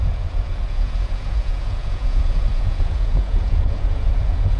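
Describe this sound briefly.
Car driving: a steady low rumble of road and wind noise that swells and dips.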